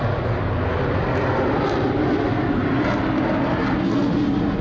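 Jet engine noise from a military jet flying over the airfield, a steady, loud rumble with no change in pitch.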